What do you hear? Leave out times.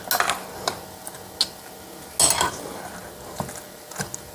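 A metal potato masher mashing cooked potatoes and carrots in a nonstick saucepan.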